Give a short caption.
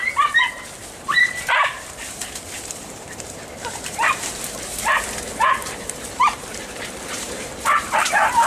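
A pack of Andalusian podencos (Podenco Andaluz hounds) gives tongue in rapid, high-pitched yelps while chasing a rabbit through thick cover.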